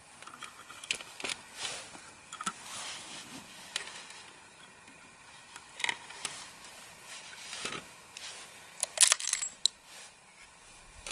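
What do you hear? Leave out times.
Handling noise from a pistol being worked loose from a wooden clamp rig by hand: scattered metallic clicks, rattles and short scrapes.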